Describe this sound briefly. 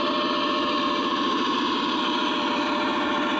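Lionel O-gauge model train running on three-rail track with a CSX diesel locomotive, a steady drone of motors, wheels and diesel engine sound.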